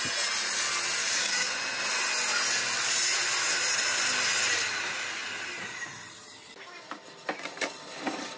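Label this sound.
circular saw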